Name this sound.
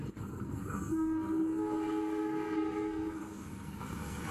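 train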